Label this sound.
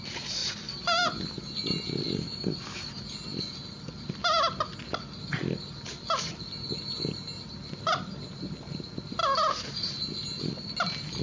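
squeaky toy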